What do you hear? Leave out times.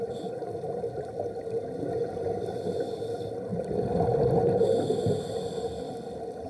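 Scuba regulator breathing heard underwater through a camera housing.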